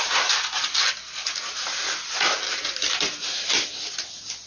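Paper rustling and crinkling as sheets are handled, with a few irregular sharper crackles.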